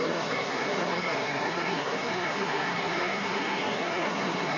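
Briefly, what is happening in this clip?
Ploeger AR-4BX self-propelled potato harvester running while lifting potatoes: a steady mechanical din of its engine and conveyor webs, with a few faint steady whining tones.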